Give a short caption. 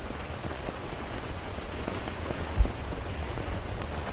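Steady hiss and crackle of an old 1930s optical film soundtrack, with two short low thumps.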